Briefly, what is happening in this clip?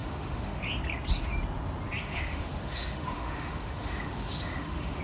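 Outdoor ambience: a steady high insect drone with many short bird chirps scattered throughout.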